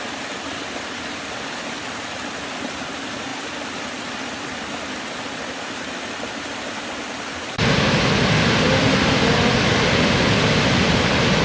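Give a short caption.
Steady, even rush of water tumbling over a low stepped cascade in a forest stream.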